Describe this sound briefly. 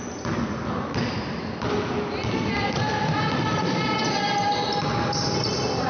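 Basketball bouncing and thudding on a wooden sports-hall floor, with players' voices echoing in the large hall.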